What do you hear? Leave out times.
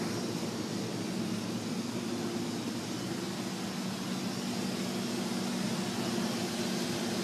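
Welding arc hissing steadily during hardfacing overlay of a raw mill grinding table, over a constant low hum.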